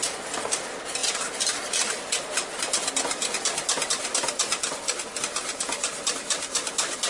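Whisk beating egg yolks and sugar in a stainless-steel bowl over a bain-marie, its wires ticking quickly and irregularly against the metal.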